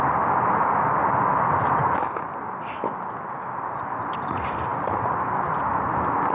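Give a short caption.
Tennis ball struck back and forth by rackets during rallies: sharp pocks at uneven intervals over a steady hiss of outdoor court ambience.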